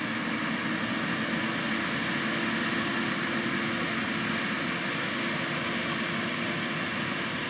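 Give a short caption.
Challenger MT775E rubber-track tractor's diesel engine running steadily as it pulls a loaded box manure spreader.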